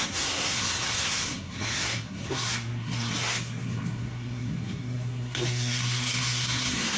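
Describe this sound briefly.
Cloth rag rubbed back and forth over a wet, salt-covered wooden board.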